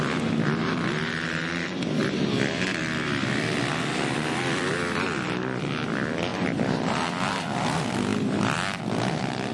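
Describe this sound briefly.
Pit bike engines revving hard and easing off, over and over, the pitch rising and falling with each throttle change as the bikes race round a dirt track.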